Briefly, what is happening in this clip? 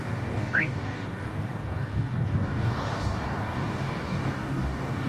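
Steady background rumble of vehicles with some wind noise.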